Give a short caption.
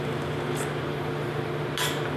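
Steel nightstand frame knocking and clinking against a steel welding table as it is lifted, turned and set down: several separate sharp metallic clanks over a steady low hum.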